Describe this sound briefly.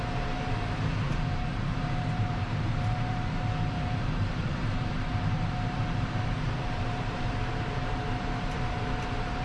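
John Deere 6155R tractor's six-cylinder diesel engine running steadily under load while pulling a reversible plough, heard from inside the cab. A thin, steady high whine sits over the engine's low rumble.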